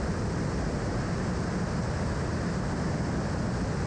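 Light aircraft in flight: a steady, even drone of engine and airflow noise, heaviest in the low end.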